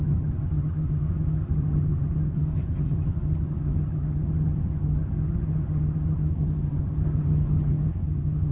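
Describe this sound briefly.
Steady low rumble of a car's engine and tyres on a wet expressway, heard from inside the cabin.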